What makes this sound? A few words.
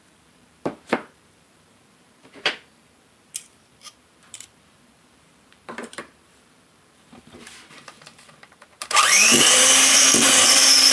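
hand mixer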